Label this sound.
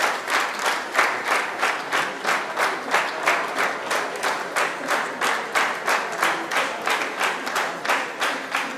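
audience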